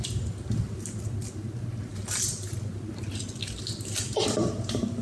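Homemade glue-and-laundry-detergent slime being kneaded and stretched by hand: soft, sticky squishing with small clicks and pops. One louder, short squelch about four and a half seconds in.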